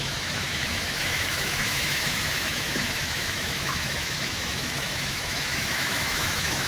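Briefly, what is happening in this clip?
Chicken breasts sizzling steadily in hot oil in a frying pan as they shallow-fry to golden brown.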